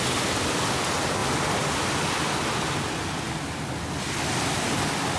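Small ocean waves breaking and washing up onto the sand, a steady rush of surf that eases briefly about three and a half seconds in and then swells again.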